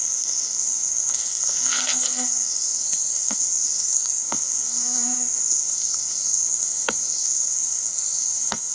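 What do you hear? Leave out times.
Steady high-pitched insect chorus.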